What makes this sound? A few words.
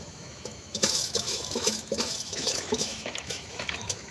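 steel bowl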